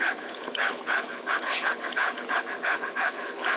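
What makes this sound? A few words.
dog panting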